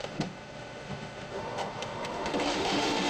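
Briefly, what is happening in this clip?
1937 Singer Model 127 sewing machine, driven by its electric motor, stitching through fabric.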